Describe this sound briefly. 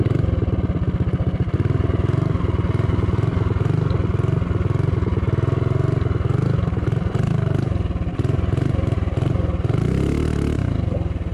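Tillotson 212E single-cylinder four-stroke engine on a built Baja Warrior mini bike, run hard under way.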